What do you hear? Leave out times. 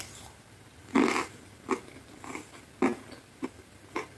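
Close-miked biting and chewing of crisp pizza crust.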